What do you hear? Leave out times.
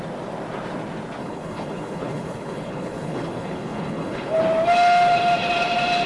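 Railway carriage running with a steady rumble and clatter.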